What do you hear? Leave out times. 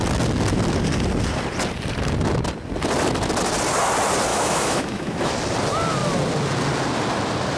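Freefall wind rush on the camera's microphone, a loud steady hiss.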